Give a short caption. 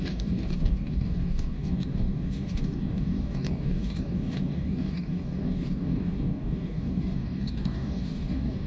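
Car driving along a road: a steady low rumble of engine and tyre noise.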